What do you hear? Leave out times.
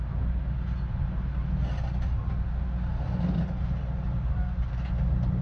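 Volvo FMX truck's diesel engine running steadily.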